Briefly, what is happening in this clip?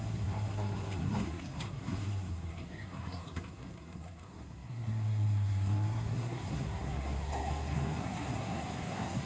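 Angkot minibus engine and road noise heard from inside the cabin, running steadily.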